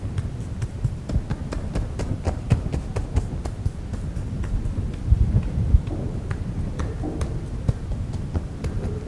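Fingertips tapping on the legs through trousers: a quick, irregular patter of light taps, several a second, working down from the thigh toward the lower leg.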